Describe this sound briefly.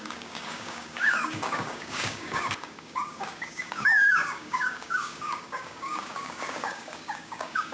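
Five-week-old mini Swiss Mountain Doodle puppies whining: short, high calls that each fall in pitch.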